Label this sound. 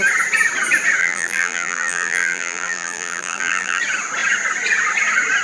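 nunbird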